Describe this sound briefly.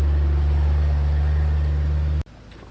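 Off-road vehicle engine running on a rough trail, a deep steady drone.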